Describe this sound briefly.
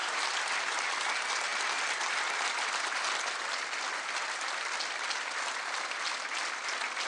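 A large crowd of standing people applauding steadily, a dense patter of many hands clapping.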